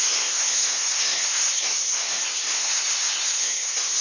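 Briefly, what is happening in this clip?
Glass wine bottles falling from a wall rack and smashing on a tile floor.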